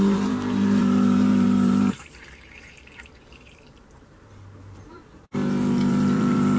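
Siemens EQ.300 automatic coffee machine's pump buzzing as it pushes water out through the outlet into a plastic jug, with water splashing. It runs for about two seconds, cuts off, then starts again about five and a half seconds in.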